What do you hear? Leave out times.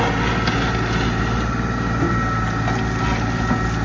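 Kubota U-30-5 mini excavator's diesel engine running steadily under load, with a steady high whine over it, while the bucket digs and dumps soil.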